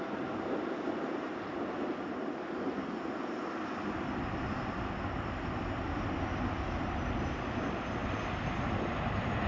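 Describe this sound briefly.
Jet engine noise from an Airbus A350-900's Rolls-Royce Trent XWB engines as the airliner rolls out along the runway just after landing, a steady noise slowly getting louder.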